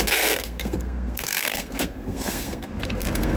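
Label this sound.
scraping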